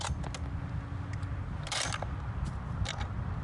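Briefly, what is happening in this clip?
Several sharp metallic clicks and clacks from a shotgun's action being handled.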